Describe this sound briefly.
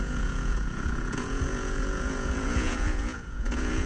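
Yamaha YZ250's two-stroke single-cylinder engine revving up and down continually as the dirt bike is ridden over rough trail. Wind rumble on the bike-mounted microphone and clatter from the bumps run underneath.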